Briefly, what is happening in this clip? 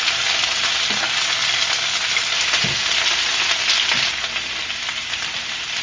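Gnocchi, mushrooms and green beans sizzling in a frying pan, stirred with a spatula that scrapes and taps against the pan.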